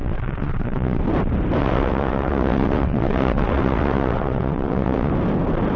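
Heavy wind buffeting on the microphone of an action camera riding on a moving e-bike, very loud and close to clipping, with no steady tone standing out.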